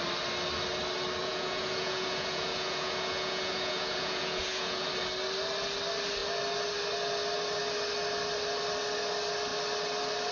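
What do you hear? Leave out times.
A few clicks and knocks of handling.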